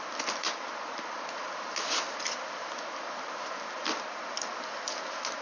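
About ten scattered sharp clicks and taps from hands handling a package and scissors, the loudest right at the start.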